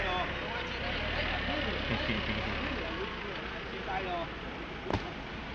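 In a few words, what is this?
vehicle engine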